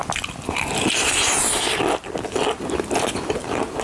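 Close-miked biting and crunching into a crispy fried chicken drumstick: a dense run of crackling crunches as the coating breaks and the meat is pulled off the bone.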